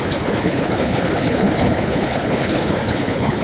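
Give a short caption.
Shallow river running steadily, a constant rush of flowing water.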